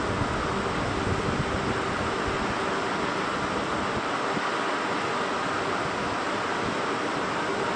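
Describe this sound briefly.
Steady whirr of a standing E3-series Shinkansen set's onboard cooling blowers and air-conditioning units, an even rushing noise with a faint steady hum underneath.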